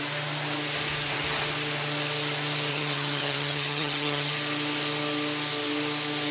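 Random orbital sander with a dust-extraction hose running steadily over a cherry tabletop during its final 240-grit sanding, giving an even, faint motor hum with a hiss.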